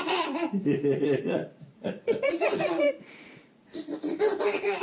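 A baby laughing in fits as a cat's tongue tickles its toes, with adults laughing along; the laughter comes in three bursts with a short lull a little past the middle.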